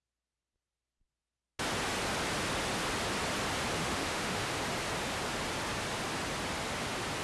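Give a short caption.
Loud, steady hiss of analog TV static, the noise of an empty video signal showing snow.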